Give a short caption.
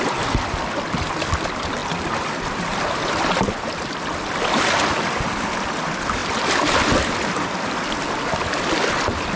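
Legs in waterproof pants wading through knee- to thigh-deep flowing river water: steady rushing and sloshing.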